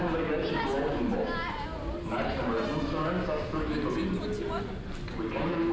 nizza, airport, terminal 1, arrival
in the public arrival area of nizza airport, baggage transportation, steps, voices and announcements
soundmap international: social ambiences/ listen to the people in & outdoor topographic field recordings